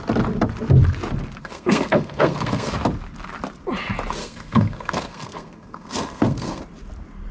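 A string of clunks and knocks as the folding ROPS roll bar of a Kubota tractor is unpinned and swung up, the loudest thunk about half a second in.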